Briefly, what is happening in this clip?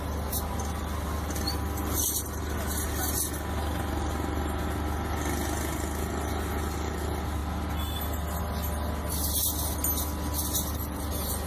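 A machine running with a steady, loud low hum and a stack of steady tones, under people's voices.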